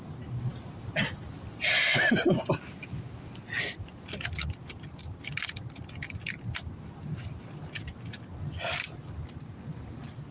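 Rubber bands being stretched and snapped one by one around a watermelon, giving scattered sharp snaps and clicks against the rind. A brief voice sound comes about one and a half seconds in.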